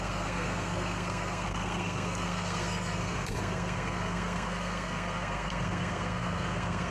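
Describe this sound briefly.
Emergency vehicles idling: a steady engine rumble with a low hum.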